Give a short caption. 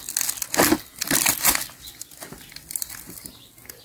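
Woven plastic sack rustling and crinkling as it is handled, with crunching steps on dry leaves and stony ground.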